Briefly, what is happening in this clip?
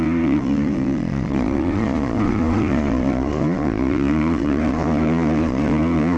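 Trail motorcycle engine running under load, its pitch rising and falling again and again as the throttle is opened and closed.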